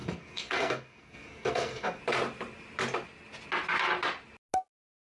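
Art supplies being set down one by one on a desk: a wire basket of paint tubes and a palette knocking and clattering about once a second, ending in a sharp click.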